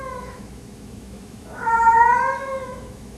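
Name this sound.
cat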